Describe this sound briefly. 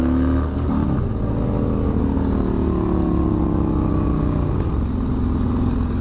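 Harley-Davidson Dyna V-twin with a Bassani exhaust pulling away and accelerating.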